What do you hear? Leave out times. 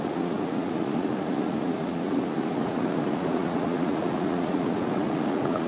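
Steady, even rushing noise of an air conditioner running.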